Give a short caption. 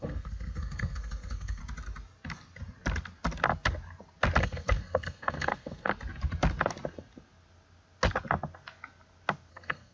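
Typing a password on a computer keyboard.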